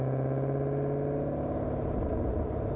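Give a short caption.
Maserati GranTurismo Sport's V8 engine and exhaust under way.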